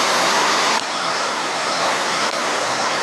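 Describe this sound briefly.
Small surf washing onto a sandy beach, a steady rushing that swells and eases.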